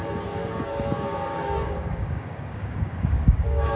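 Train horn sounding a chord of several notes, breaking off about two seconds in and blowing again near the end, over the low rumble of an approaching locomotive that grows louder.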